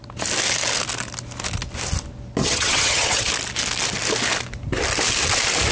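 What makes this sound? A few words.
plastic bag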